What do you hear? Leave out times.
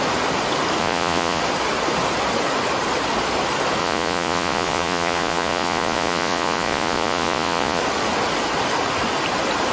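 Shallow creek water rushing steadily over a rocky bed in riffles, running high after recent heavy rains.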